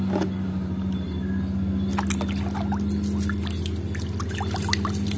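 Water sloshing and bubbling in a plastic tub as muddy toys are swished in it by hand, with gurgling bubbles from about one and a half seconds in, over a steady low hum.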